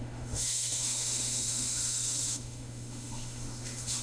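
Water running from a kitchen tap for about two seconds, starting and stopping sharply, over a steady low hum.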